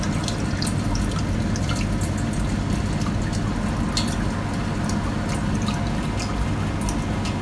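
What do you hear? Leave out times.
Water pouring and dripping out of a generator engine's open oil filler neck, over a steady low hum: the crankcase has filled with water through a split exhaust connection to the heating system.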